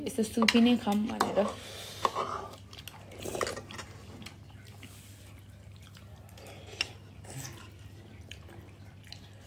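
A voice for about the first two seconds, then people slurping and chewing hot pot noodles, with light clicks of spoons and chopsticks against bowls and one sharp click about seven seconds in.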